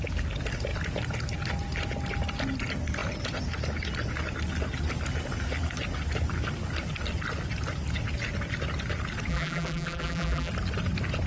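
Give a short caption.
Several puppies lapping milk from a plastic bowl: a steady, dense run of wet lapping clicks from their tongues.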